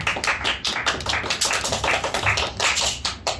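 Small audience applauding, the individual claps distinct, thinning out near the end.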